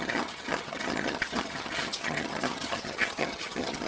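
Oil poured onto a lump of glowing charcoal in a small steel bowl, sizzling with irregular crackles and pops as it burns off into smoke for smoking the chicken.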